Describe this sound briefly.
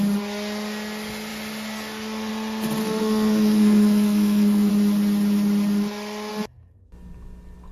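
Random orbital sander fitted with a mesh sanding disc, running with a steady hum against the cut end of a hardwood table leg.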